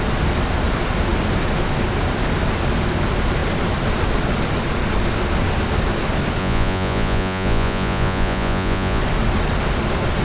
Kiekebuscher Spreewehr, Cottbus - river Spree weir noise and rythmic pattern
weir noise at the river Spree, the construction and water flow create a rythmic pattern
(Sony PCM D50, Primo EM172)
Cottbus - Chóśebuz, Brandenburg, Deutschland, 24 August 2019